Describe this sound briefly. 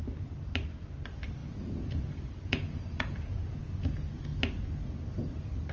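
Diamond-painting drill pen pressing round resin drills onto the sticky canvas and picking them from the tray.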